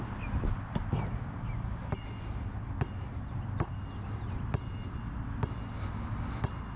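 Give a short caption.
A Molten BG3800 basketball bouncing on an outdoor court.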